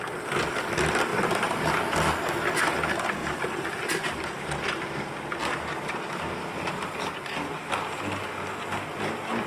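Electric model train running on the layout track: cars rolling and rattling, with irregular sharp clicks from the wheels over the rail joints and a faint running hum.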